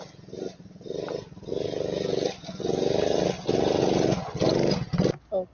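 Small youth ATV engine revving in a series of short bursts, each under a second, growing louder through the middle and cutting off about five seconds in.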